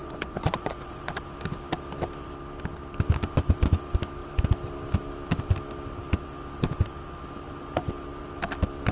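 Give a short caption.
Keystrokes on a computer keyboard while code is typed, irregular clicks coming in short runs with pauses between, over a faint steady hum.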